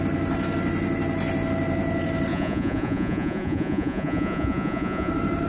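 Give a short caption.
Freight train rolling away along the track, its steady low rumble fading. The DE 24000 diesel locomotive's horn sounds in the distance in long blasts.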